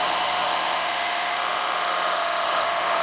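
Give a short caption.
Remington electric beard trimmer running with a steady buzz as it shaves the stray hair at the nape of the neck.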